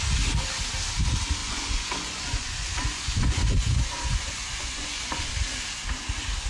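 Cannellini beans, shallots and garlic sizzling in hot olive oil in a black pan, stirred with a wooden spatula that scrapes and knocks against the pan at irregular intervals.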